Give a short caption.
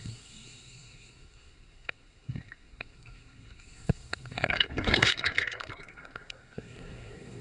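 Scuba diver breathing through a regulator underwater.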